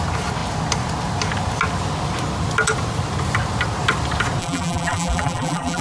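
Hand screwdriver driving and tightening screws into the plastic housing of a pool pump's variable speed drive: small scattered ticks and clicks as the tip turns. There is one sharper click about one and a half seconds in and a quick pair about a second later, over a steady low hum.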